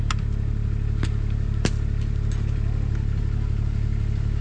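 Steady low hum of an idling engine, with three short sharp cracks in the first two seconds, the last one the loudest.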